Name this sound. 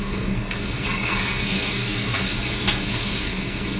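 griddle sizzle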